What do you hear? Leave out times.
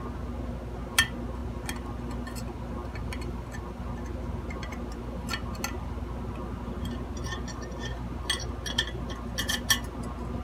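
Sparse small metallic clicks and taps as a hand tool and a soldering iron tip touch a wired guitar part and the ceramic plate under it while a wire is being unsoldered.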